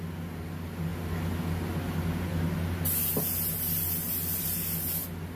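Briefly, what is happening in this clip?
An airbrush being flushed between colours.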